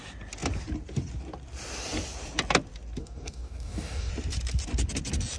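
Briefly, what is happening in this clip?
Irregular plastic clicks, taps and knocks as a plastic grille is pushed and worked into a Volkswagen Passat's bumper, its clips being pressed to snap into place, over a low steady rumble.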